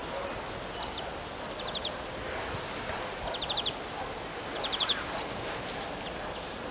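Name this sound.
animal chirps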